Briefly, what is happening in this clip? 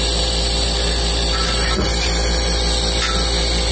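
Steady electrical hum in a small room, with a few faint soft knocks.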